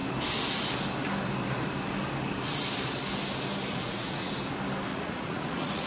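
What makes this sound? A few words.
subway train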